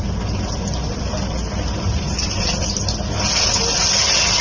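Besan-battered potol slices shallow-frying in hot oil in a pan, making a steady hissing sizzle. A few light clicks come just before the sizzle swells, about three and a half seconds in, as a spoon presses down on the frying pieces.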